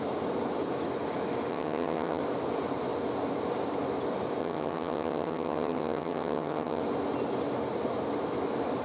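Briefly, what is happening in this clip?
City bus's engine idling, heard from inside the passenger cabin as a steady hum and rumble while the bus stands still.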